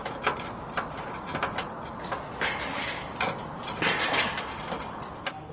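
Steel shipping container doors being unlocked and opened: keys and padlock rattling and the locking bars clanking in a run of metallic clicks and knocks, loudest about two and a half to four seconds in.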